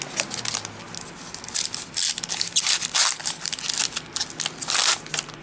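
Football trading cards being handled and slid against one another as a pack is gone through: a run of short rasping swishes and flicks. The loudest come in a cluster around the middle and again near the end.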